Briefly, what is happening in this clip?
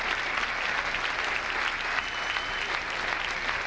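Audience clapping in a dense, crackling applause.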